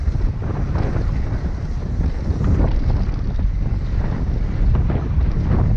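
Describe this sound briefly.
Wind rushing over the microphone as an enduro mountain bike descends a dry dirt trail at speed, with tyres rolling on dirt and the bike rattling and knocking irregularly over bumps.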